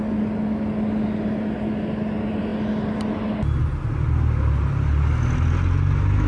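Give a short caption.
Jet engines of a Boeing 767 freighter idling as it taxis: a steady hiss with a steady low hum.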